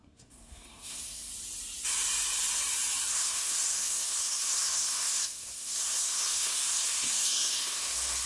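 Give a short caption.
Airbrush spraying paint.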